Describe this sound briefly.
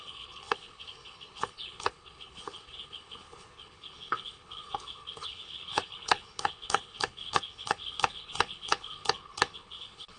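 Chef's knife slicing garlic cloves on a thick wooden chopping board.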